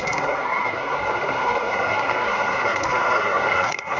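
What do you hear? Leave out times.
Yamaha Ténéré 700's 689 cc parallel-twin engine running while the bike rides over a rough dirt track, with a steady whine over a low rumble. Many sharp clicks and rattles from the bike and the track surface run throughout.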